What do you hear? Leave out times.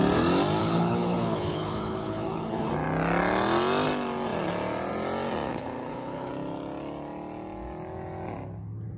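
Car engine heard from inside the cabin, idling and blipping at low speed.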